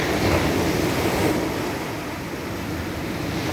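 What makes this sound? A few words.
sea waves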